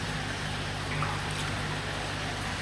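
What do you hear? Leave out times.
Steady rush of water with a low, steady hum from a koi fry tank's pump and filtration, water running continuously into the tank.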